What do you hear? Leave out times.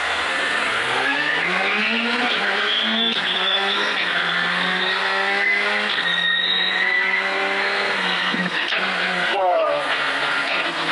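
Citroën R5 rally car's turbocharged four-cylinder heard from inside the cabin, pulling away hard and accelerating through the gears: the engine note climbs, drops back at each upshift, and climbs again, again and again.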